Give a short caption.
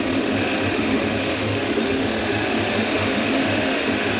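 Gas central-heating boiler running after firing from cold: a steady whir with a low hum. It runs on without cutting out as the water heats, circulating freely after a power flush.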